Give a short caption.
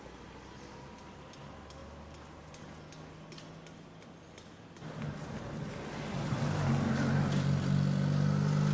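Motor-vehicle engines in street traffic.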